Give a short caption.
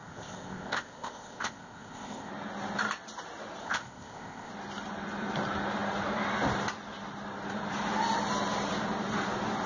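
Steady workshop background noise with a low hum, broken by several sharp clicks and taps from handling a circuit board and a screwdriver.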